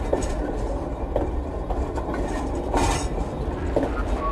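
Passenger train carriages rolling past close by: a steady rumble of wheels on track with a clank now and then.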